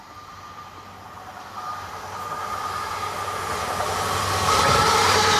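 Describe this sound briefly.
Passenger train passing through the station at speed.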